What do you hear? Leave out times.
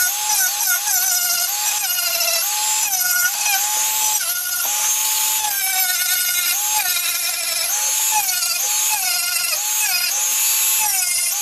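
Dremel rotary tool with a cut-off disc cutting grooves into a wooden plaque: a steady high whine whose pitch dips briefly again and again as the disc bites into the wood, over a hiss of cutting.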